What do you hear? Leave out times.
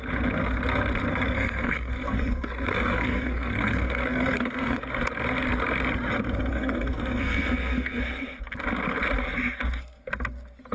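Riding noise of a Giant Trance mountain bike heard from a GoPro mounted low on its frame: steady loud rumble of wind and tyres on pavement, with knocks and rattles from the bike over bumps.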